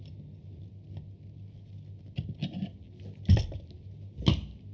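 Small handling sounds of a vintage camera body being worked with metal tweezers: a few light ticks and clicks, then two sharp knocks about a second apart, over a low steady hum.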